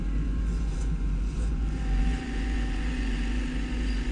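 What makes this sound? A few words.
construction machinery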